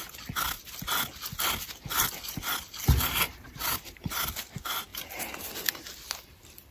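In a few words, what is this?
knife scraping bark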